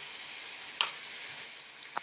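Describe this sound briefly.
Ground pork sizzling as it fries in a stainless steel pan, with a steady hiss.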